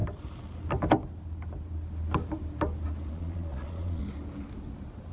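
Light clicks of a hard plastic dome light lens being handled: a quick cluster of clicks about a second in, then two single clicks about half a second apart near the middle, over a low steady hum.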